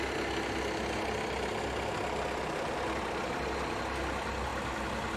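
A small vintage tractor's engine running steadily at low speed as it drives slowly past, with a vintage truck's engine running behind it: an even, unchanging engine hum.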